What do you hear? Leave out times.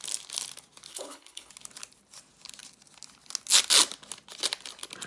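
Foil-lined wrapper of a 1990–91 Pro Set hockey card pack being torn open and crinkled by hand.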